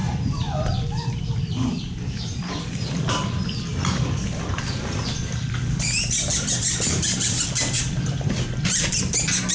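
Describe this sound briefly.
Month-old Belgian Malinois puppies whimpering and squeaking as they jostle at feeding.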